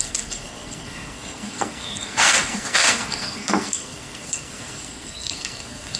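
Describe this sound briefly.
Hand-cranked drill boring into pallet wood, with its gears clicking and the bit cutting in several long spells, and a few sharp knocks in between.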